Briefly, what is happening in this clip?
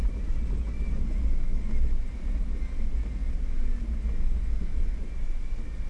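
An off-road 4x4 crawling over a rough dirt track, heard from inside the cab: a steady low engine and drivetrain rumble under uneven tyre and suspension noise, with a faint steady high whine.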